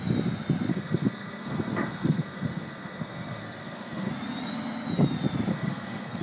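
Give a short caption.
Succi-Lift SR5 hooklift tilting its bin rearward, driven by the truck's idling engine through its hydraulic pump: a steady high whine over the engine.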